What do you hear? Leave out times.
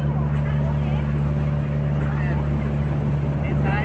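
Steady drone of a motorized outrigger boat's (bangka's) engine running at a constant speed under way. Scattered passenger chatter sits over it.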